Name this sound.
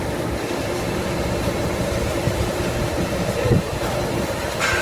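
industrial machinery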